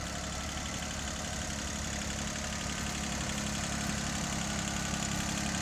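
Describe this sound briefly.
Small compact tractor's engine running steadily under load while pulling a mounted plough through stubble.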